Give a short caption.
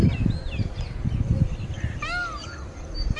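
Birds calling in the open.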